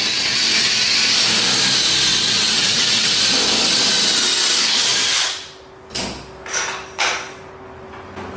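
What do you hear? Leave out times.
Cordless drill boring two holes into a laminated chipboard panel.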